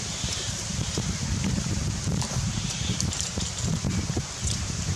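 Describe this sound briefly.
Wind buffeting the microphone in uneven gusts, a low rumble that swells and eases.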